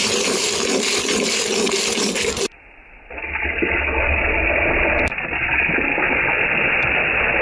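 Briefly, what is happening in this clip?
Buffalo milk squirting from the teats into a steel pail during hand milking.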